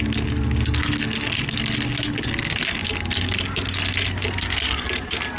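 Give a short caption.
Ice cubes clinking against the sides of a glass mug as a straw stirs an iced chocolate milk drink.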